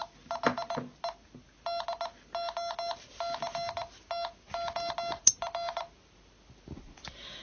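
The Wand Company's Twelfth Doctor sonic screwdriver universal remote beeping out Morse code: a string of short and long beeps on one steady mid-pitched tone, stopping about five and a half seconds in. A single sharp click comes shortly before the beeps end.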